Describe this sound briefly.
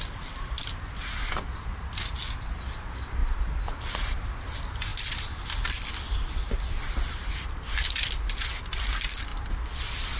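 Aerosol spray paint can hissing in many short bursts and a few longer ones as paint is sprayed onto a wall, over a steady low rumble.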